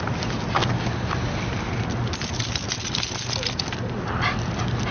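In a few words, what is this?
dog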